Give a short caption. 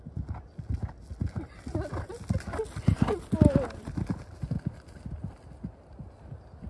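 Hoofbeats of a ridden horse on a dirt and grass track, as a run of quick strikes.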